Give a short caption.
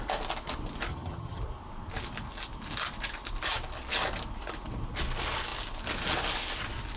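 Foil wrappers of 2023 Panini Rookies & Stars football card packs being torn open and crinkled by hand, with cards handled. It is faint: a run of short, sharp crackles and rips.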